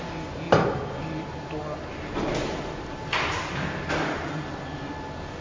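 Metal clamping jaws of a safety valve test bench being pushed by hand into place around the valve: a sharp metal clack about half a second in, then three more knocks and scrapes of the jaws sliding and seating over the next few seconds.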